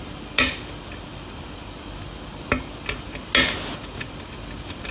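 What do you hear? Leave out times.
Hook pick working the pins of a six-pin oval lock cylinder under a tension wrench: irregular small clicks as pins are lifted and set, with a handful of much louder sharp clicks scattered through.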